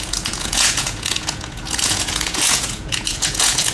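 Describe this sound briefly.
Plastic wrapping on a trading card box and pack crinkling and tearing as it is opened by hand.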